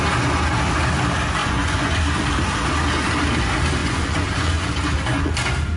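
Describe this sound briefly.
An engine running steadily at idle.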